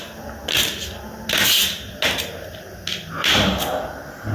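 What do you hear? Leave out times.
Hard plastic toy animals knocking against each other and the floor.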